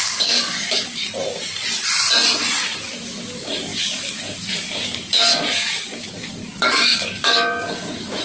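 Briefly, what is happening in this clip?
Bitter gourd shoots sizzling in hot oil in a metal wok as they are stir-fried with a metal spatula.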